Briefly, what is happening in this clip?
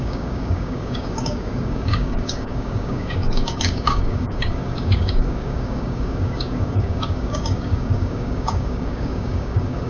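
Computer keyboard keys and mouse buttons clicking now and then, about a dozen irregular single clicks, over a steady low background hum.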